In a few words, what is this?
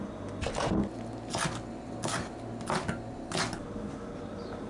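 knife chopping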